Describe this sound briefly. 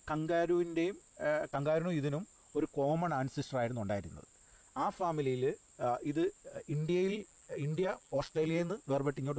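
A man talking in an interview, with a steady high-pitched chirring of crickets behind his voice.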